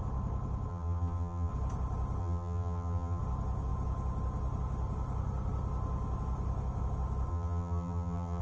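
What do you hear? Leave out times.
Fishing boat's engine running steadily: an unbroken low drone with a faint steady whine above it.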